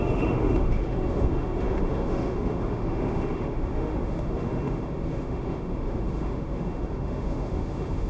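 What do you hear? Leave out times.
Steady road and engine noise of a moving car, heard inside the cabin through a windscreen-mounted dash cam, with most of the sound low and even throughout.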